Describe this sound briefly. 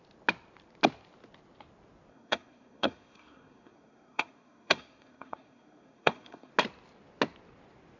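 Wood being chopped.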